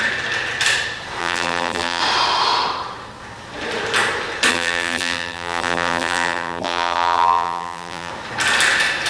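Gym cable machine worked through repetitions: the cable sliding over its pulleys and the weight stack moving. Each pull swells and fades in a slow rhythm of about one every two to three seconds.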